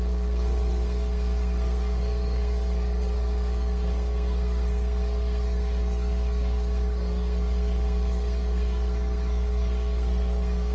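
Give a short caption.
Steady electrical mains hum: a low drone with a stack of buzzing overtones and a light hiss of static, unchanging throughout.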